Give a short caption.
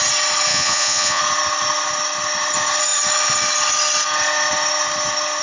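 Bandsaw running with a steady motor hum while it makes about six short cuts through the corners of a wooden picture frame, each cut a brief, harsher, louder stretch over the hum.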